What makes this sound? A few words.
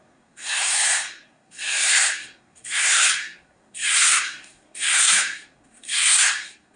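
floral foam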